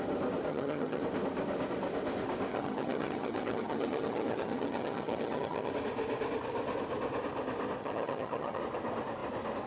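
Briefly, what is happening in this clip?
Narrow-gauge 2-10-2 tank steam locomotive working hard with its train.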